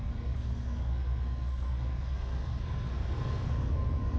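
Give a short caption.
Norfolk Southern diesel freight locomotive sounding its horn in the long, long, short, long grade-crossing pattern as it approaches, over the steady deep rumble of the train.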